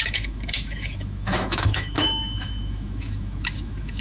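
Metal clicks and clinks of a 1-inch wrench on a Holley 94 carburetor's power valve as it is loosened and unscrewed from the carb body: a few sharp clicks in the first second, then a quick run of clicks about two seconds in ending in one louder click.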